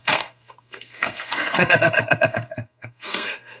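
A man chuckling for about a second and a half, with short rustles of a carded blister-packed toy car being picked up just after the start and near the end.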